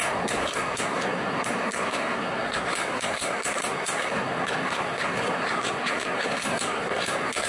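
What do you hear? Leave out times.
The black plastic trigger lever of a Black & Decker 14-inch corded string trimmer, with its housing open, being pressed and released by hand.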